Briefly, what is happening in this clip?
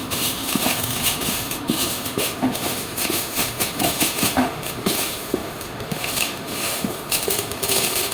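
Alexandrine parakeet chicks pecking and husking seed from a steel plate, with seeds shuffled by a hand: an irregular run of small clicks and crackles.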